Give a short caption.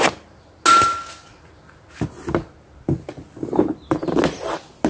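Hockey stick working pucks on a homemade shooting pad.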